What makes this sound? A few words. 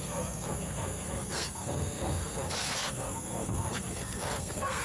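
dog digging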